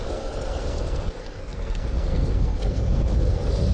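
Skateboard wheels rolling fast over asphalt: a loud, steady rough rumble with a faint constant hum above it.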